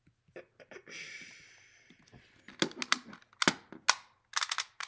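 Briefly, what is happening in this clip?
Rubik's Clock puzzle being turned by hand: rapid runs of sharp clicking as the dials are spun and the pins pushed, with a few louder knocks among them.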